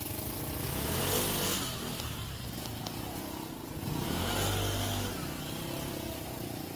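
Motor vehicles passing on a busy city street, their engines swelling and fading, loudest about a second in and again around four and a half seconds in.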